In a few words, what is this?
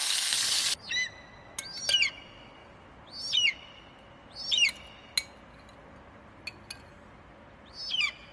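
sizzling meat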